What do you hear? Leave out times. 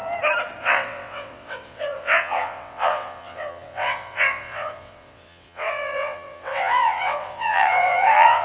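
Pack of beagles baying on a rabbit's track, many voices overlapping.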